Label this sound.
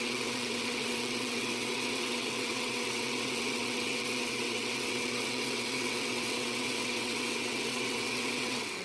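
blender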